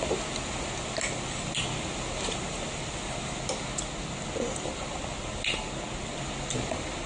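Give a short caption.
A metal spoon clicking and scraping against an ice cream container in scattered sharp taps.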